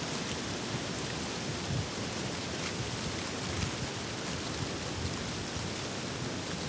Sound effects > Natural elements and explosions
250830 Gergueil Leafs in wind
Subject : Leafs blowing in the wind. Date YMD : 2025 August 30 around 12h10 Location : Gergueil 21410 Bourgogne-Franche-Comté Côte-d'Or France. Sennheiser MKE600 with stock windcover. P48, no filter. A manfroto monopod was used. Weather : A little windy more than the wind-cover could handle. But hopefully I was in between trees enough. Processing : Trimmed and normalised in Audacity.
wind, gergueil, rural, AV2, August, FR-AV2, leaf, MKE600, country-side, 2025, day, MKE-600, field-recording, Tascam, nature